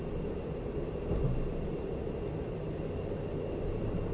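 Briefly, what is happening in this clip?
Car cruising on an expressway, heard from inside the cabin: steady tyre and road noise with engine hum, and a faint constant high tone over it.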